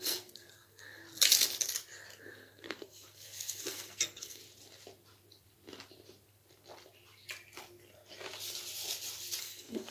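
Close-up eating sounds of crunchy snacks: crunching and rustling with sharp clicks and light clinks, loudest about a second in and again near the end.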